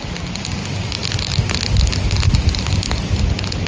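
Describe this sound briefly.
Small wood fire crackling and popping inside a perforated metal can stove as it catches and flares up, over a low steady rumble.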